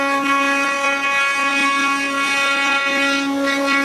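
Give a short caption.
Spindles of an eight-head CNC wood router running at speed, a steady high-pitched whine with overtones, as the bits carve turned wooden workpieces.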